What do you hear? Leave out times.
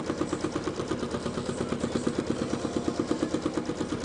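Janome Skyline S9 sewing machine stitching at high speed during free-motion thread painting, a fast, even needle rhythm that runs steadily and swells slightly in loudness as the speed changes.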